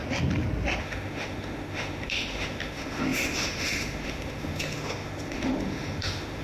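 Knife and fork cutting a sauce-coated chicken drumstick on a plate: soft scraping and squelching of the meat with sharp clicks of metal cutlery against the plate, the loudest about two seconds in and another near the end.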